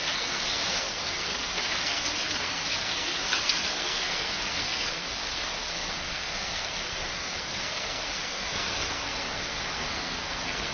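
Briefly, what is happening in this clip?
Small forest stream running steadily, an even rushing of water.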